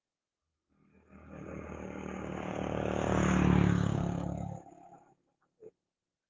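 A motor vehicle engine running, growing steadily louder to a peak about three and a half seconds in, then cutting off abruptly soon after.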